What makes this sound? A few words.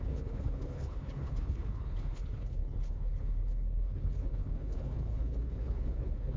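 car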